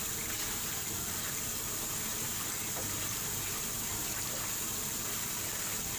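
Kitchen tap running steadily onto chopped coriander in a stainless steel colander set in a steel sink, while a hand stirs and rubs the leaves to rinse them. A few faint light ticks sound over the water.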